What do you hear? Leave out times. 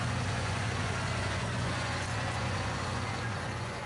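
Massey Ferguson tractor's diesel engine running steadily with a deep, even hum as it pulls a trailer past.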